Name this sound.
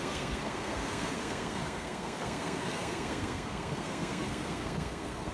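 electric train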